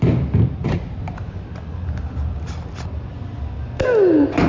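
Green gas can nozzle clicking against the fill valve of a 40 Max gas grenade canister as it is charged with gas, three short clicks in the first second over a low hum. Near the end comes a sudden loud bang with a falling tone after it, then a second loud burst.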